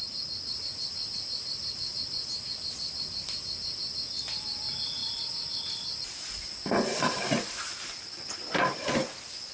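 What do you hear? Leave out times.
Hammer striking a wooden door frame.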